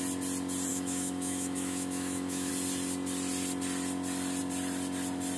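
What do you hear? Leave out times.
Compressed-air paint spray gun hissing as finish is sprayed onto wood, over a steady hum.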